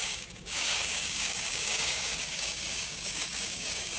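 Thin clear plastic bag crinkling and rustling as it is pulled over a seed pot and tucked around it as a cover, with a brief lull about half a second in.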